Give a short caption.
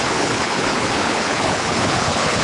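Tortum Waterfall's wide curtains of water crashing into the pool below, with shallow rapids running over the rocks nearby: a steady, unbroken rush of water.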